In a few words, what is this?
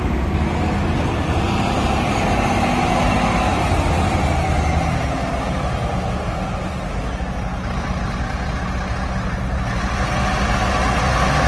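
dump truck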